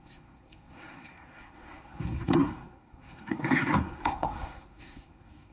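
A detergent tablet is put into a dishwasher's plastic detergent dispenser and the dispenser lid is snapped shut, giving a loud knock and then a cluster of handling noise with several sharp clicks.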